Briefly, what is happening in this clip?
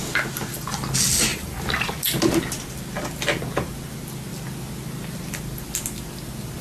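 Snow crab legs being cracked and pulled apart by hand: scattered sharp snaps and wet clicks of shell.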